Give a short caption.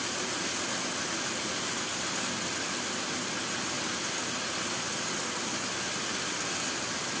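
Small silage chopper-baler running steadily, its electric-motor-driven chopping rotor and feed rollers giving a continuous machine noise.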